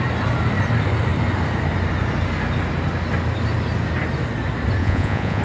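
Steady outdoor city ambience: a constant low rumble of distant traffic, with a few faint, short high-pitched calls.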